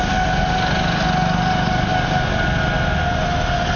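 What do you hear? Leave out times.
City traffic heard from a moving vehicle: steady road and motor noise with a sustained whine, and several short horn beeps from passing traffic.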